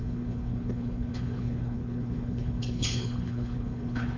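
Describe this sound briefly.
Steady low hum in a small room, with a few short clicks and crinkles of plastic items being handled and set down.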